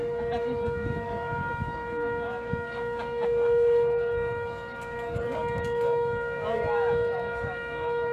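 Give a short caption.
Sentry 10V tornado siren sounding a steady tone at one pitch during a test, swelling and fading in loudness. A few brief thumps are heard as well.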